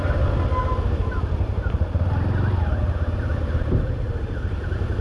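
A Bajaj Platina motorcycle's small single-cylinder engine running with a steady low rumble. Faint short high chirps repeat over it, and there is one brief click about three and a half seconds in.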